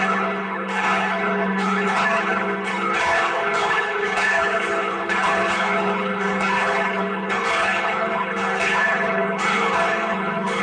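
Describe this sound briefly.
Swinging church bells of a four-bell peal cast by Hamm of Staad, the largest tuned to cis', ringing together with strikes overlapping continuously.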